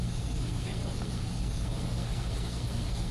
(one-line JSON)
{"title": "Luye Station, Luye Township - Quiet little station", "date": "2014-09-07 09:08:00", "description": "Quiet little station, At the station, Traffic Sound", "latitude": "22.91", "longitude": "121.14", "altitude": "137", "timezone": "Asia/Taipei"}